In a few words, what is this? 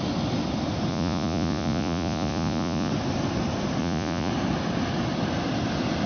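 waterfall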